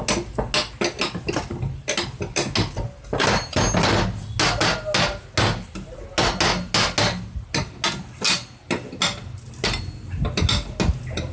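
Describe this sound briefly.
Steel wrench clinking and knocking against a nut and the steel fixture it is turning, in a quick, irregular run of metal-on-metal clanks.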